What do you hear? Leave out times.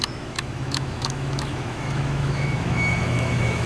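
Car engine idling with street traffic noise.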